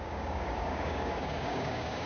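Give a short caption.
Diesel locomotive passing through at speed without stopping.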